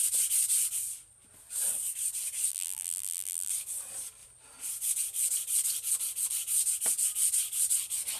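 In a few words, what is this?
sandpaper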